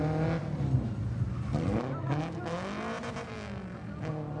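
Mitsubishi Colt pickup's engine revving hard through a slalom turn: its pitch holds at first, climbs about two seconds in, then arches over and falls back near the end, with some tyre skidding in the middle.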